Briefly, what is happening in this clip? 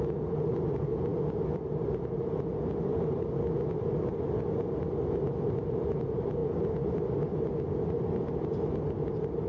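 Airbus A319 cabin noise in flight, heard from a window seat over the wing: the steady drone of the jet engines and rushing air, even and unbroken.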